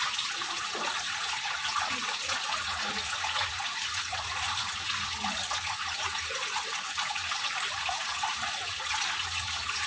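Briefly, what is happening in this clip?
Water from a stone water-wall fountain, running down its face and spilling in small streams into the pond below, making a steady, even splashing and trickling.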